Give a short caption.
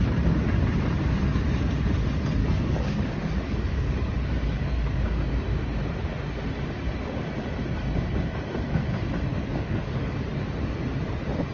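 A freight train's cars rolling past at close range: a steady rumble of steel wheels on the rails with clickety-clack over the rail joints.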